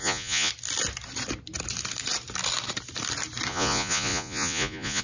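Paper wrapper of a vintage baseball card pack being torn open and peeled off the cards, crackling and crinkling in quick irregular bursts, loudest about a second in.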